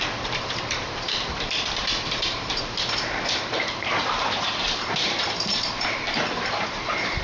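Dogs' claws clicking irregularly on a hardwood floor as two dogs move about and search.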